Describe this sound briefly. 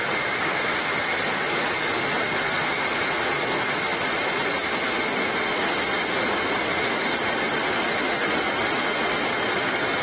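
Rotary bottle labeling machine and its bottling line running, a loud, steady machine noise with a constant high whine.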